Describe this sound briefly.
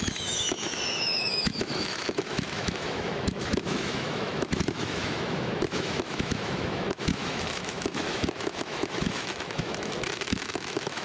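Aerial fireworks going off in quick succession: a dense, continuous run of bangs and crackling.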